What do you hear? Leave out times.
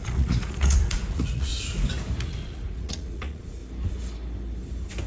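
An Electrolux semi-commercial undercounter dishwasher starting its cycle.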